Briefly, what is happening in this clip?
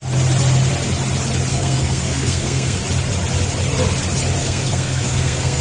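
Woodworking CNC lathe machinery running.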